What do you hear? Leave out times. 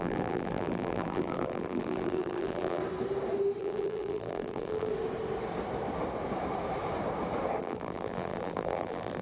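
Electric commuter train passing close by, its traction motors whining in a tone that rises steadily in pitch as it gathers speed over the clatter and rumble of the wheels on the rails.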